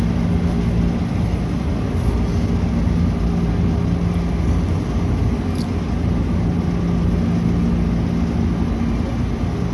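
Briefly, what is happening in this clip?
Cabin sound of a 113 series electric local train running on the rails and drawing into a station.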